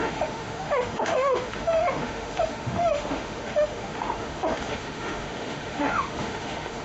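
Three-day-old rough collie puppies nursing, giving small squeaks and whimpers in short rising and falling glides, the loudest cluster about half a second in, amid soft suckling clicks.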